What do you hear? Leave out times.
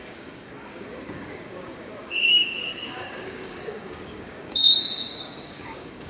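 Referee's whistles blowing three short blasts.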